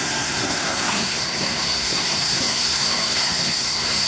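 Old black diesel engine's belt drive running: a flat belt over a spoked steel pulley on a line shaft, turning a wood-cutting saw, giving a steady mechanical din with hiss. A thin, high, steady whine comes in about a second in.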